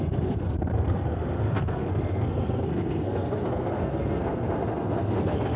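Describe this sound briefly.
Loud, steady rumbling noise with wind buffeting the microphone; no single blast stands out.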